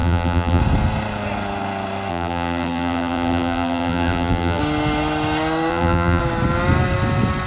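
Nitro glow-fuel engine of a radio-controlled model plane running in flight: a steady buzz whose pitch dips slightly, then climbs gradually from about two and a half seconds in. Wind buffets the microphone at the start and again near the end.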